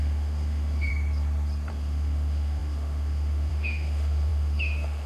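Night insect chorus of crickets: a steady, pulsing high trill. A few short falling chirps come near the end, over a steady low rumble, with a sharp click at the very start.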